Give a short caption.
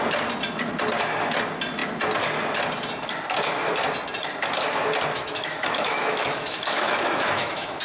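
Mechanical punch press striking a steel motorcycle wheel rim over and over, piercing its spoke holes as the rim is turned through the die.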